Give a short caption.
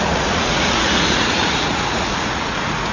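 Cars and police vans of a motorcade driving along a city street: engine and tyre noise over steady traffic.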